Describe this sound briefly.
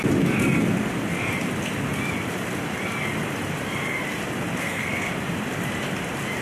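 Heavy rain falling steadily.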